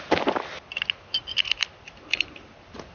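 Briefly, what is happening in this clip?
Wood campfire crackling.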